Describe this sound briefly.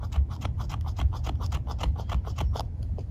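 The spine of a knife blade scraping a chunk of chaga fungus in quick repeated strokes, rasping it into fine tinder powder.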